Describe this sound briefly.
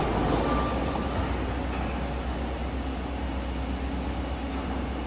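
Komatsu PC200 hydraulic excavator's diesel engine running steadily as its bucket pushes against a rusted steel hopper.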